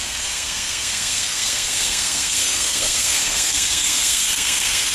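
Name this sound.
bird flock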